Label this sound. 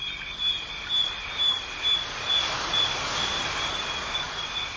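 chirping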